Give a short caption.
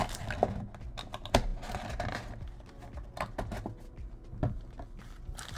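Foil-wrapped trading card packs crinkling and clicking as they are handled and stacked, in an irregular run of rustles and sharp little taps.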